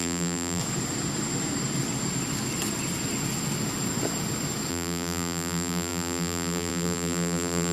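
Steady low rumbling background noise with a thin, steady high whine above it, unchanging throughout and with no distinct events.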